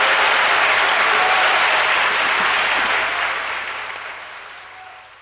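Audience applause that holds steady, then fades out gradually over the last three seconds.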